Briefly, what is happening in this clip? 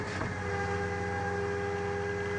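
Putzmeister 24Z concrete pump running under load as it pumps concrete up a high-rise line: a steady engine and hydraulic whine.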